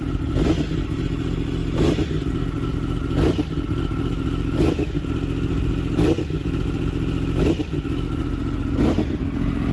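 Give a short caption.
Yamaha R1M's crossplane inline-four running through an Akrapovic exhaust in auto warm-up mode, holding a steady idle to bring the engine up to temperature.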